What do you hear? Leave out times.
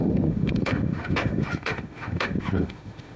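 Irregular plastic clicks, taps and rattles from a Maisto Tech Baja Beast toy-grade RC buggy being handled and turned over in the hands.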